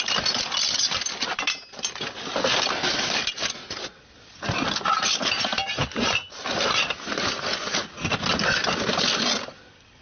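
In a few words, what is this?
scrap metal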